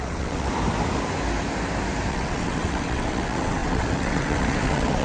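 Shallow, rocky stream rushing over stones: a steady wash of water noise that grows a little louder about half a second in.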